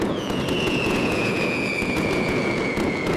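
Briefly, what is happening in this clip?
Loud fireworks display: dense, continuous crackling and popping.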